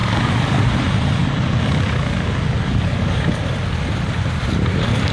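Enduro motorcycle engine running as the bike rides through a shallow river, with water splashing around it.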